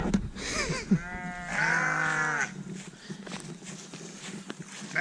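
Sheep bleating: one long bleat about half a second in, and another starting near the end.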